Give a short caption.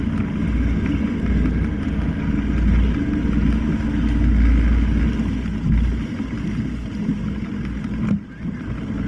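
Motorboat running steadily.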